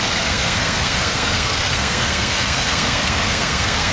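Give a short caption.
Steady, even rushing noise like running water, with no separate splashes standing out.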